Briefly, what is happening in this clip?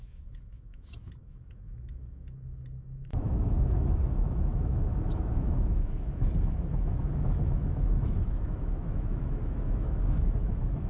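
Vehicle driving on a road, heard from inside the cab: a low steady rumble with faint ticks and rattles.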